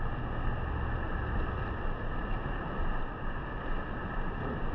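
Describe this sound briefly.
Whitewater rapid on the Colorado River rushing steadily, a continuous wash of churning water.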